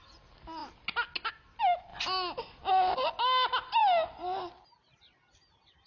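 High-pitched laughter in a run of short peals that swoop up and down in pitch, stopping about four and a half seconds in.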